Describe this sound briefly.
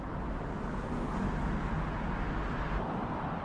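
City street traffic: motor vehicles running and passing.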